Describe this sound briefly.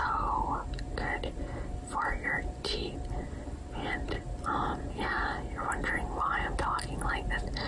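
A woman whispering in soft, breathy phrases, with a few sharp clicks between them.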